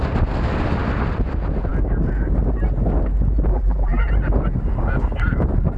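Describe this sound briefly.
Wind buffeting an action camera mounted on the outside of a 1977 Jeep Cherokee, over the running of the Jeep as it drives a rough dirt track. There is a steady low rumble throughout.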